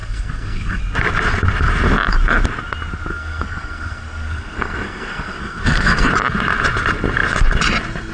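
An off-road vehicle crawls over a rutted mud track with its engine running low and steady. Twice it breaks into a spell of rattling and knocking as the body and suspension jolt over the ruts. The loudest is a single sharp bang near the end.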